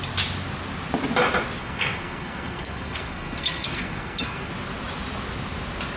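Scattered sharp metal clinks and knocks as a new cast-iron upper control arm is worked into its frame mounts by hand, with a brief scrape just under one and a half seconds in.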